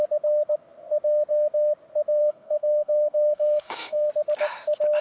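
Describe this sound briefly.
Morse code on an amateur radio transceiver: a single tone of about 600 Hz keyed on and off in dots and dashes at a steady hand-sending pace during a CW contact on the 7 MHz band, over faint band hiss.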